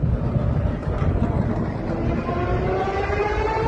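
Background crowd noise, then from about two seconds in a racing car's engine is heard, its note climbing steadily in pitch as the car accelerates up the track.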